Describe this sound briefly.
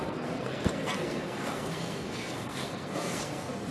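Indistinct voices calling out now and then over the steady background noise of a large hall, with a few brief knocks.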